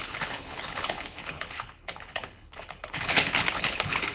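Epsom salt being scooped out of its crinkling plastic bag with a measuring cup and poured into a glass bowl: a dense crackle of rustling plastic and grains that pauses briefly about two seconds in, then resumes.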